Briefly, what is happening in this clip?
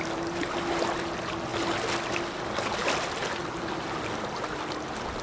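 Riverside ambience: a steady wash of water with gusts of wind on the microphone, and a faint engine hum from passing vessels.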